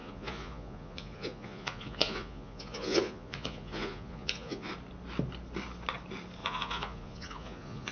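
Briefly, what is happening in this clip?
Crunchy Reese's Puffs cereal being chewed, with a metal spoon clicking against a plastic bowl in many short, sharp ticks.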